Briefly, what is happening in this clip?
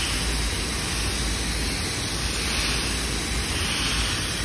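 Pneumatic mini polisher with a foam pad running steadily while buffing fresh car paint, a constant hiss of air through the tool.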